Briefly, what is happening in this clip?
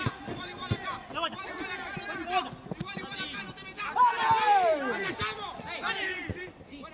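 Several people shouting and calling out at once during a football match, voices overlapping.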